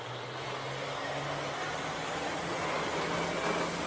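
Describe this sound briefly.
Amphibious assault vehicle's diesel engine running, with water rushing and splashing as the vehicle drives out of a ship's flooded well deck into the sea.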